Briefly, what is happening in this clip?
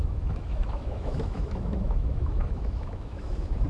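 Wind buffeting the microphone in a steady low rumble, with choppy water slapping against a small boat's hull.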